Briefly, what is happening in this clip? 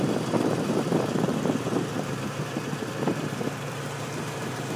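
Subaru STI's turbocharged flat-four idling steadily while air is bled from its cooling system, warming toward the thermostat opening.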